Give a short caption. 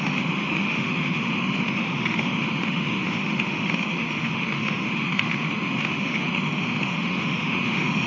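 Steady rain falling on the nest platform and the camera, a continuous hiss scattered with fine drop ticks.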